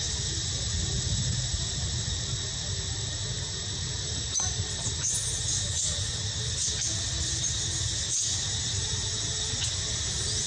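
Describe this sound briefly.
Baby macaque giving shrill, very high squeals.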